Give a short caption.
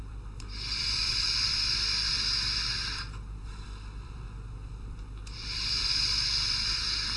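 Vaping on an EHPro Bachelor X single-coil rebuildable tank atomizer fired at 55 watts.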